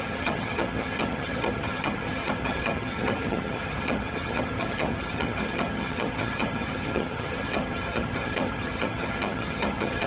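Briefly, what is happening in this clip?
Primera Eddie edible-ink cookie printer printing.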